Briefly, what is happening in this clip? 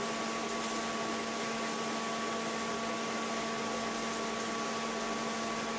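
TIG welding arc hissing steadily on a stainless steel tube over a steady electrical hum from the welding set.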